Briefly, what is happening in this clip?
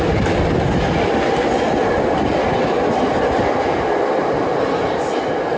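Subway train running through the tunnel beyond the platform screen doors.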